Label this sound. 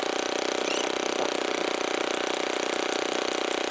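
engine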